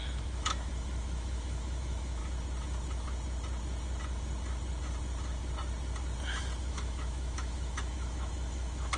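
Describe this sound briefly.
A tractor engine idling steadily, with scattered light metallic clicks and taps as a bolt and loose washers are worked into a sawmill track roller.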